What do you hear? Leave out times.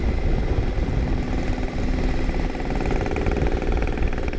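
Wind rushing over the microphone of a moving motorcycle, with the Triumph Tiger 955i's three-cylinder engine running underneath at cruising speed, its note rising and falling a little.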